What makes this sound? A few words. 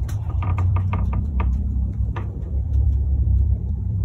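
drill press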